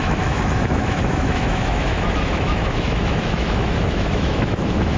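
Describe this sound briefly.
Sodi rental kart engine running at racing speed, heard onboard under loud, steady wind buffeting on the camera microphone, its note wavering up and down in pitch.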